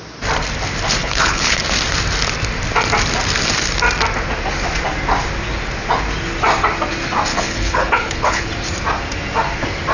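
Chickens clucking in short repeated calls, mixed with sharp knocks and rustles from feed and cages being handled.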